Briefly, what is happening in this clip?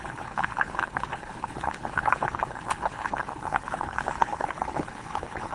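Chicken gravy simmering in a pot, bubbling and popping with a steady stream of small pops.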